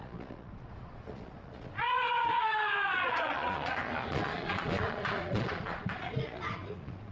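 A loud, long, high-pitched vocal cry starts suddenly about one and a half seconds in and slowly falls in pitch, as a person is thrown over in a karate throw, with sharp thuds or claps mixed in before it fades near the end.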